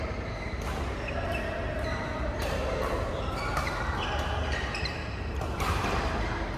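Badminton rackets striking a shuttlecock in a doubles rally, a series of sharp smacks about a second apart, echoing in a large hall, the hardest hit coming about five and a half seconds in.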